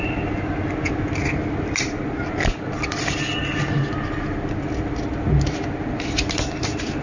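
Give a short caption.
Small clicks, taps and soft knocks as the phone box's cardboard tray and accessories are handled on a desk, over a steady low hum.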